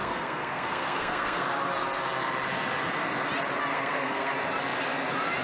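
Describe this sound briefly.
Several small two-stroke Bambino kart engines running together as the pack circulates, a steady buzz of overlapping engine notes drifting slowly up and down in pitch.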